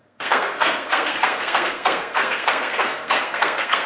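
A small audience applauding, many separate hand claps, starting suddenly about half a second in.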